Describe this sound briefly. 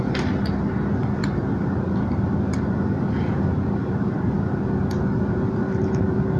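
Steady background hum with a few constant tones, under scattered light clicks and taps as a plastic spudger and fingers work the small flex-cable connectors on a tablet's circuit board.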